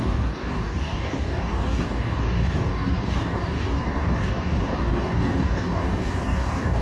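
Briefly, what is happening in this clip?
Electric commuter train running at speed, heard from inside the front car: a steady rumble of wheels on the rails and running gear, with a faint steady whine above it.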